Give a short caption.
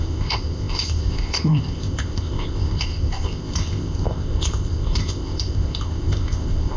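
A person chewing soft food such as meatballs and mashed potatoes close to the microphone, with wet mouth sounds and scattered small clicks of a metal fork against a plate, over a low steady hum.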